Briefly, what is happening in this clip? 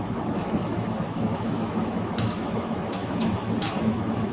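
Casino chips clicking as they are picked off a stack and set down on a felt craps layout: about a dozen light, irregularly spaced clicks.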